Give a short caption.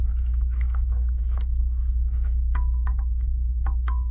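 Wooden spoon stirring and tapping in an enamel mug of cocoa, light scrapes and clicks over a steady low hum.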